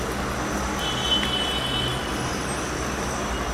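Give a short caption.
A steady low rumble of background machine or traffic noise, with faint crunching of rabbits chewing fresh greens close by.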